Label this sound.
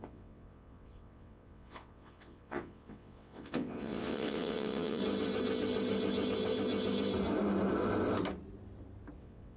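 drill press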